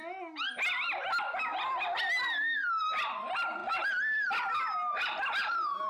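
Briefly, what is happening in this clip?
Several miniature schnauzers barking and yipping at once in a dense, overlapping chorus.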